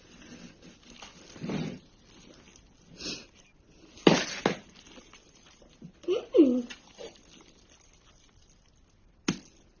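Sticky yeast dough with raisins and candied fruit being mixed and worked in a bowl: irregular squelching and slapping, the loudest about four seconds in. A brief pitched sound comes about six seconds in, and a single sharp click near the end.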